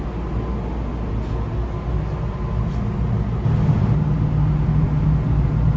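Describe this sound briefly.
Steady electrical hum of a stationary Chiba Urban Monorail suspended monorail car, doors open at the platform, with its onboard equipment running.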